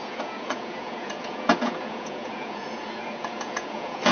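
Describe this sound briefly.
Can opener working around a metal tuna can.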